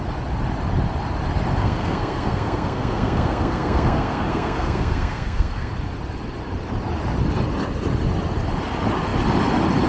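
Rough surf breaking and washing up a sandy beach: a steady rushing with a heavy low rumble, swelling again near the end as a wave breaks close by.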